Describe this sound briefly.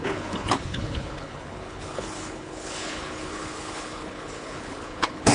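Land Rover Discovery door being handled.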